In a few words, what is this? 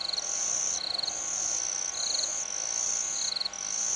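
cricket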